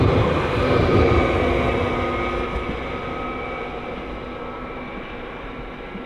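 Stadler passenger train running past and away. Its rumble and rail noise fade steadily over several seconds, with a thin steady whine above them.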